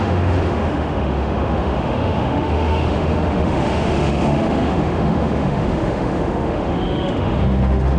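Steady city street traffic noise: the low rumble of passing motor vehicles, swelling a little twice as vehicles go by.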